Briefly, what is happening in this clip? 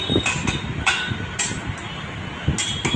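Metal spatulas chopping, tapping and scraping ice cream mix on a stainless-steel cold plate: rapid, irregular metal-on-metal clacks.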